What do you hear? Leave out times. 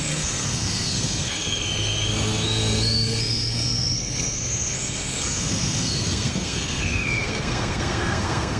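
Mazda RX-7 FD twin-rotor rotary engine pulling hard through several gears. Its pitch climbs with each pull and drops at the shifts, and a single BorgWarner turbo adds a high whistle that rises and falls with boost.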